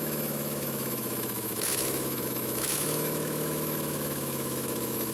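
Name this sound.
car engine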